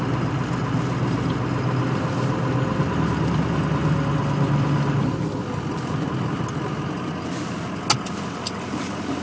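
Vehicle engine running steadily at low speed and idling, heard from inside the cabin, with a sharp click about seven and a half seconds in and a fainter one just after.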